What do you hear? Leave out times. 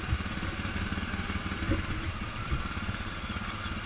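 ATV engine running steadily while riding along an off-road track, heard from the rider's helmet, a continuous low drone with irregular low thumps.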